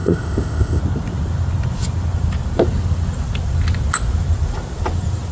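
Metal air-gun revolvers and a small tool being handled on a wooden bench: four scattered clicks and knocks, the sharpest about two-thirds of the way through, over a steady low rumble.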